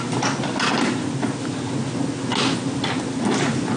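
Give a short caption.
Toy trains and track pieces clacking on a wooden train table as they are handled: irregular light clicks and knocks.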